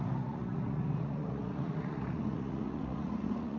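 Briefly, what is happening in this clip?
Several oval-racing cars' engines running and revving up and down as they lap the track, with tyres skidding.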